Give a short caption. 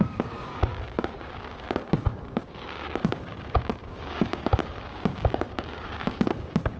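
Aerial fireworks shells bursting.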